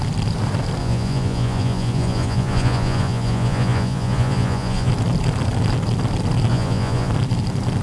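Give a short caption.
Wind buffeting a bicycle-mounted camera's microphone during a road ride, with a low steady rumble of tyres on tarmac and a thin steady high whine.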